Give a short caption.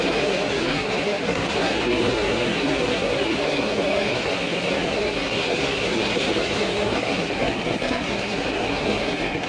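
Wind rushing over a helmet camera's microphone as a road bike rides in a fast pack.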